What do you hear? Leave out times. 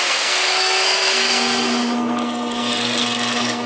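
Benchtop drill press humming as a countersink bit cuts into birch plywood.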